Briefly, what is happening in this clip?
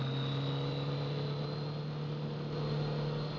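Kawasaki ZL900 Eliminator's inline-four engine running loud under way.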